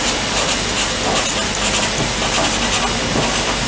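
A felt-tip pen writing by hand on a sheet of paper: very faint, irregular little strokes and scratches of the tip across the paper.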